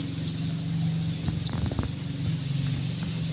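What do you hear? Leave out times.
Insects chirping in a steady rapid pulse with a few short bird chirps over it, and close scuffling and rustling of kittens play-fighting on dirt.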